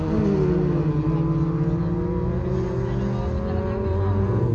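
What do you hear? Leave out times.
Race car engine in an autocross heat on a dirt track, revving hard, its note climbing under acceleration and dropping back at gear changes and corners, over and over.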